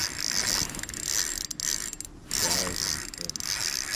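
Spinning reel ratcheting in a repeating, high-pitched clicking while under load from a hooked king salmon.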